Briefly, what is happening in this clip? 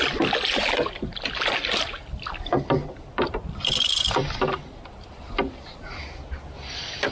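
Water splashing and sloshing as a fish shot with a bowfishing arrow thrashes at the surface while it is hauled in on the line.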